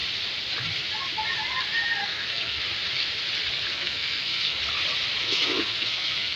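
Steady, even outdoor background hiss, with a few faint short calls about a half to one and a half seconds in.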